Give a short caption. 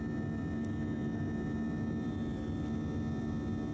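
Boeing 737-700's CFM56-7B turbofan engines at climb power shortly after takeoff, heard inside the cabin: a steady drone over a rush of air, with constant hum tones that do not change.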